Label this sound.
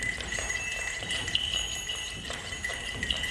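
ringing tone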